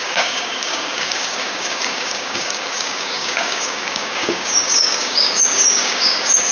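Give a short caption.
Fingers working a wet, oily spice paste around a plastic bowl, giving quick wet ticks and squishes.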